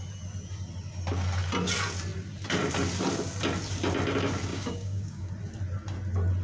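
Steel spatula pressing and scraping a stuffed paratha on a hot iron tawa, with sizzling and crackling as it fries and a sharp metal clink about two seconds in. The scraping and sizzling die down about four and a half seconds in.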